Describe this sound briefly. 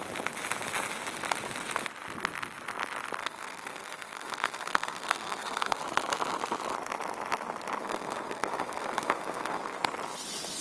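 Fish fillets and potatoes sizzling in a hot pan: a steady crackling hiss.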